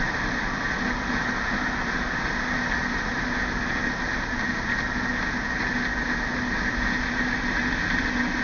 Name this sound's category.
Soundscapes > Nature